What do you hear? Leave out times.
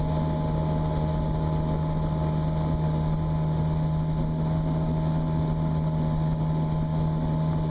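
Yamaha WaveRunner jet ski running at steady cruising speed: a constant engine drone over the rush of the jet wash and spray, with wind on the microphone.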